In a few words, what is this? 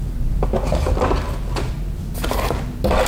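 handling noise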